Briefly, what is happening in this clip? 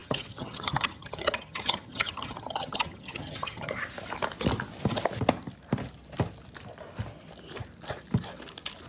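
A dog chewing and crunching through raw meaty bones, such as duck neck and rabbit ribs, with many irregular sharp crunches and clicks.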